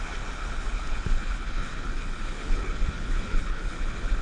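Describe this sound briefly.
Wind buffeting the microphone, with a steady low rumble, over the wash of surf breaking and running up a sand beach.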